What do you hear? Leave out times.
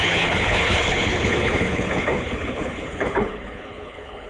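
Greater Anglia Class 720 electric multiple unit pulling away: steady rumble of wheels on rails with a high whine, fading as the train moves off.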